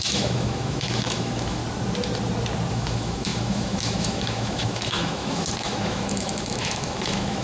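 Thin clear plastic bag film crinkling and crackling as it is handled and pulled at its freshly heat-sealed edge: scattered sharp crackles, with a quick run of them near the end, over a faint steady low hum.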